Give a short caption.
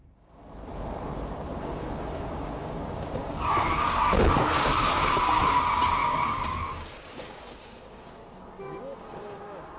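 Dashcam audio of cars on the road.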